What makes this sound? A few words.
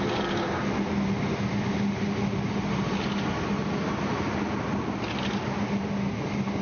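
electric train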